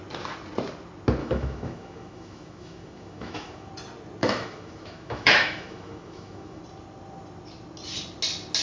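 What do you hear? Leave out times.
A utensil clinking and knocking against a mixing bowl while ricotta filling is stirred.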